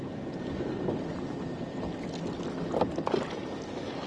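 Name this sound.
wind and water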